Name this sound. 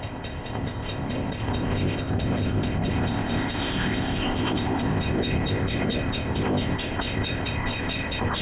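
train horn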